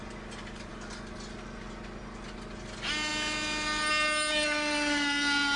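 Handheld power drill whining at a steady pitch as it runs against the wooden hull planking. It starts about two and a half seconds in after a faint steady hum, gets louder a second later and dips briefly in pitch near the end, as if under load.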